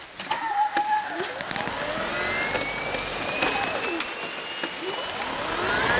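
Electric golf cart's D&D 12 HP separately excited DC motor whining and rising in pitch as the cart speeds up, getting louder near the end. Scattered clicks and short squeaks come before it.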